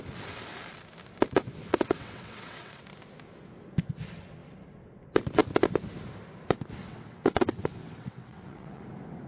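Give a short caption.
A 216-shot firework cake firing salutes.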